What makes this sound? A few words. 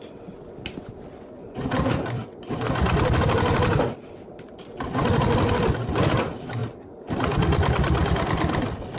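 sewing machine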